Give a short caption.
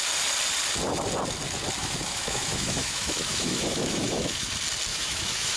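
Wind rushing over an action camera's microphone while riding a sky bicycle along its overhead cable.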